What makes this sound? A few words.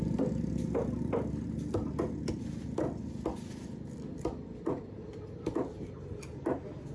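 knife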